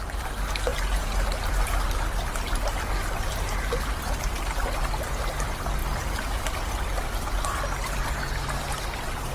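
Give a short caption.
River water running and trickling over rocks, a steady, even rush of flowing water with a low rumble underneath.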